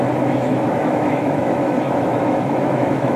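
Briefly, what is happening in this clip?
Yamaha YZR-M1 MotoGP bike's crossplane inline-four engine being revved.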